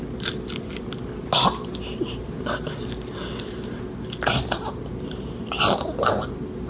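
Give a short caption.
A person chewing cheese popcorn with the mouth close to the microphone: scattered short crunches.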